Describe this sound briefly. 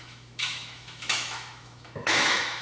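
King crab leg shells cracking as they are broken and cut open by hand.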